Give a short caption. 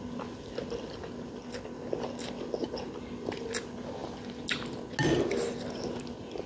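A person chewing mouthfuls of meatball soup and vegetables close to the microphone, with scattered sharp clinks of a metal spoon against the plate.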